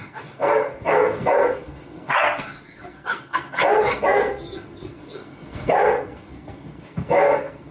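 White dog barking in play while it wrestles, about ten short barks in uneven clusters.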